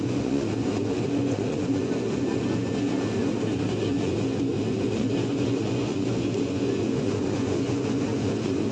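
Turboprop airliner's engines and propellers heard from inside the cabin, running at high power in a steady drone with a layered propeller hum as the plane rolls fast down the runway on its takeoff run. The sound cuts off abruptly near the end.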